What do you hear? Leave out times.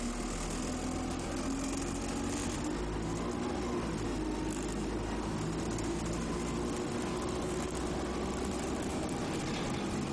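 Dennis Dart SLF single-deck bus's diesel engine, heard from inside the saloon while under way, with steady road and tyre noise. The engine note eases down early on.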